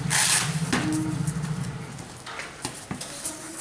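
Fabric blood pressure cuff rustling as it is handled and wrapped round an arm: a short rustle near the start, a sharp click about a second in, then fainter handling noises.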